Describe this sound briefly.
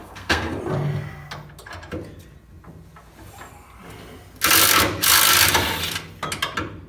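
Cordless power tool run in three or four short bursts, driving mounting bolts tight.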